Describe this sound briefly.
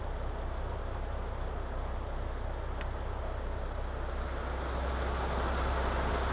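MAN D2866LF inline-six turbo diesel truck engine running steadily at idle on its first run after a rebuild, with a steady low drone.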